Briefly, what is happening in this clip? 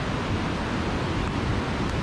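Steady rush of water from a waterfall and a fast stream.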